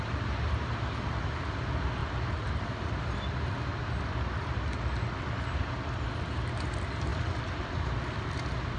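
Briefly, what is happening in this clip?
Steady low rumble and rush of water pouring through the dam, even in level throughout, with no distinct events.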